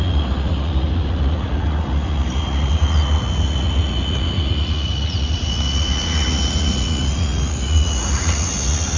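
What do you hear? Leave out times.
Electric motors and propellers of an FMS F7F Tigercat twin-engine RC model plane on a low approach.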